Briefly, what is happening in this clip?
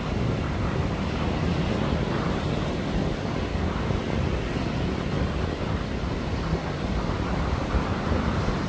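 Small sea waves breaking and washing up the sand, a steady rush, with wind buffeting the microphone.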